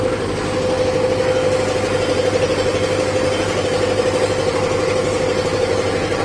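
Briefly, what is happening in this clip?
An engine running steadily at idle, a constant hum with a held tone.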